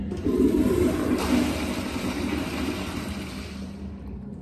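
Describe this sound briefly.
American Standard Afwall wall-hung toilet flushing.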